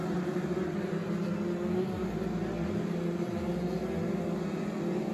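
A pack of BriSCA F2 stock cars racing around an oval, many engines running together in a steady drone.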